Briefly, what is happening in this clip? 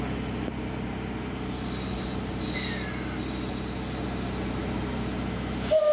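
Two train whistle blasts exchanged between the SL-25 Shay geared steam locomotive and a Puyuma express train's horn.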